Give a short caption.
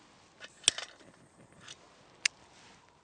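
Trangia stove parts being handled.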